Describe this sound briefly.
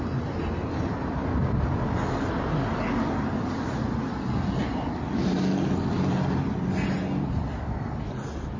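Steady low rumble of outdoor street noise with people's voices, picked up on a handheld phone.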